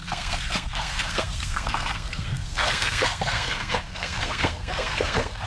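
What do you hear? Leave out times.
Water being bailed out of a shallow, muddy field ditch.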